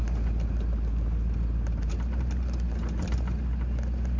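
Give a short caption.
1997 Land Rover Defender 90's V8 engine running at low revs as it creeps over rough dirt, heard from inside the cabin, with light rattling and clicking throughout.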